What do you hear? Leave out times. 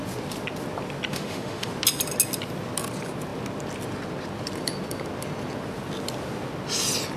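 Chopsticks and tableware clinking against plates and bowls in scattered short clicks while someone eats, over a steady background hiss.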